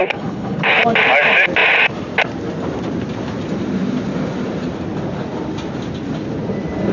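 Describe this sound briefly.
Freight train of gondola cars shoving slowly in reverse at yard speed, with a steady rumble of steel wheels on rail.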